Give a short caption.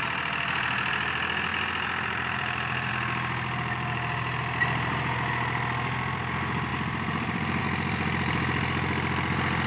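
New Holland Al-Ghazi tractor's diesel engine running steadily under load while driving a rotavator through the soil.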